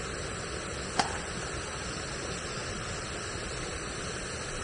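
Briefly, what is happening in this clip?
Steady rush of flowing water.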